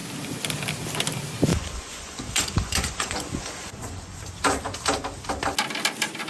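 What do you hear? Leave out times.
Small Irwin wheel-type tube cutter being turned around black PEX pipe to cut it: a run of light, irregular clicks and scrapes from the cutter and hands on the plastic.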